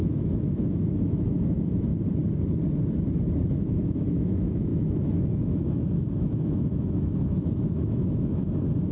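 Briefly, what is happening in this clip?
Steady, loud cabin noise of a Boeing 737-900 in flight: its CFM56-7B engines and rushing air are heard through the fuselage as a low, even rumble that does not change.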